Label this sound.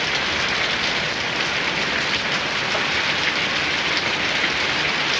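rain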